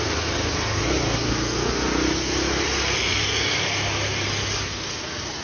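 A motor vehicle engine running steadily with street traffic noise. The low hum drops away about four and a half seconds in.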